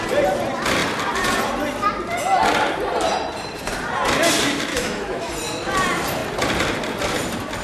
National amusement park, Ulaanbaatar, Mongolei - ball game
basket ball, quite popular in UB here in the amusement park as machine